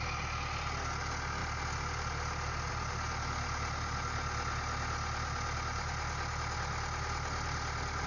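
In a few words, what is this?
skid steer engine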